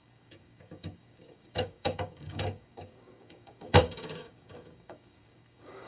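Clicks and light knocks of an aluminum mounting plate being handled and fitted onto a plastic 3D-printed extruder carriage, with one sharper knock about three and a half seconds in.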